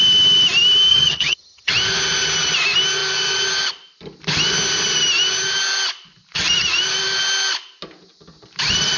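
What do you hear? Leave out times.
SATA cordless drill boring holes through clamped 16-gauge sheet steel with an 8 mm bit.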